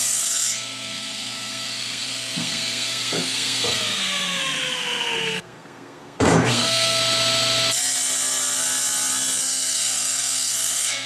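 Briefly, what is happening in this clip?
General 350 table saw running and crosscutting a thick pecan blank.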